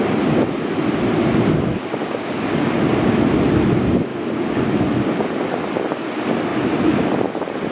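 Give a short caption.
Heavy ocean surf breaking and rushing, with wind buffeting the microphone.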